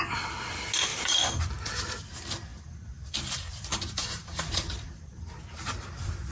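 Two sharp metallic clinks about a second in as a hand tool comes off the spindle nut of a disc brake hub. Lighter scattered metal ticks and rubbing follow as the new rotor and hub are turned by hand on the freshly adjusted wheel bearings.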